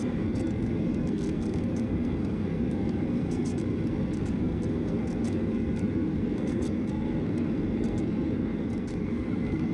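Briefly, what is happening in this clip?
Cabin noise inside a Boeing 737-800 taxiing: its CFM56-7B engines at idle give a steady low rumble, with a faint steady whine above it.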